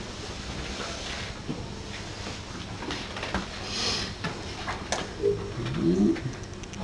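Classroom room tone: a steady low electrical hum with scattered small knocks, a brief soft swish about three and a half seconds in, and a short low pitched sound about five and a half seconds in.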